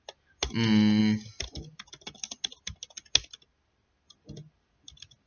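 Typing on a computer keyboard, with quick runs of keystrokes as a line of code is typed, thinning out to a few scattered keys near the end. About half a second in, the typist gives a short hum at a steady pitch.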